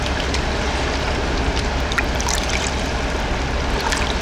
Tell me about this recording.
sitting on banks of the Mur close to the watermill